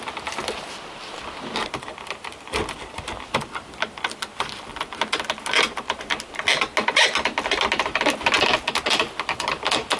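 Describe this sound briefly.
Wood knocking and clicking on wood as a hand-carved wooden door handle and its pegs are tapped and fitted into a wooden cabin door.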